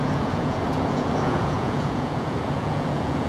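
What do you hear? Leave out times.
Steady rumble of motor traffic, with a low hum under an even wash of noise that does not change.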